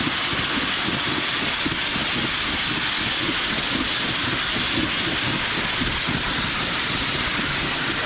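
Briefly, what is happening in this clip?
Miniature railway train running, a steady, dense rumble with fast rattling throughout.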